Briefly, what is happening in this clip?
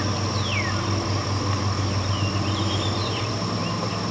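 Outdoor lakeside ambience: birds calling with short falling whistles scattered throughout, over a steady high-pitched whine and a faint low hum.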